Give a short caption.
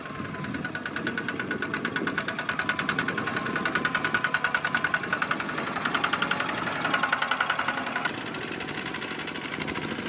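Single-cylinder diesel engines of Kubota two-wheel walking tractors chugging steadily as they pull trailers across a field.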